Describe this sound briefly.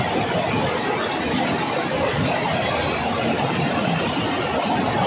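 Steady rushing of a river, an even wash of water noise without a break, with a faint high steady whine above it.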